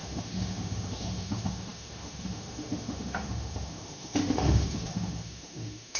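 A wire spider strainer knocking and clinking against an iron frying pan and a steel plate as fried pieces are lifted out and moved, with a louder knock about four seconds in and another near the end.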